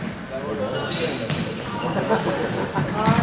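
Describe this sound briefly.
Floorball play in a large sports hall: scattered sharp clicks of sticks striking the plastic ball, mixed with players' shouts and calls.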